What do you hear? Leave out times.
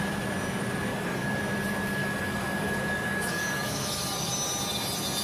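Kolmag M300 nesting CNC router machining a wood panel: a steady, high-pitched spindle whine and cutting noise over a steady hum.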